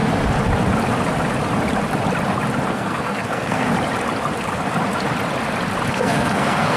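Small waves breaking and washing up on a sandy beach: a steady rush of surf that swells at the start and again near the end.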